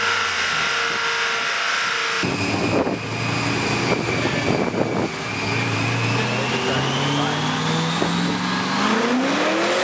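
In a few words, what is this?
car engine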